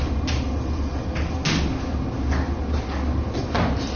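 Chalk tapping and scraping on a blackboard as words are written: a series of short, sharp strokes. A steady low room hum runs underneath.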